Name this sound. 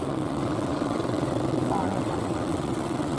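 boat engine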